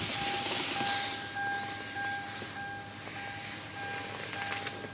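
Kia Opirus's 3.0-litre G6CT V6 idling warm, with a steady hiss that is strongest in the first second or so and a faint tone that repeats about every two-thirds of a second.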